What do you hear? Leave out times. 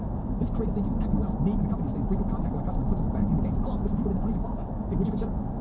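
Steady road and tyre noise of a car driving, heard inside the cabin, with faint ticks and rattles over the low rumble.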